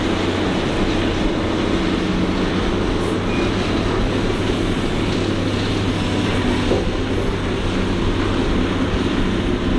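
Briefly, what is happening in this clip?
Diesel engine of a Doosan DX225LC hydraulic excavator running steadily under load while it digs and swings to load a dump truck, a continuous low hum.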